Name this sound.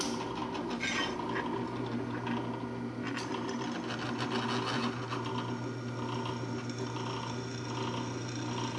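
drill press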